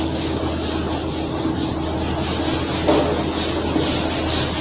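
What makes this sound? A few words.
whiteboard wiping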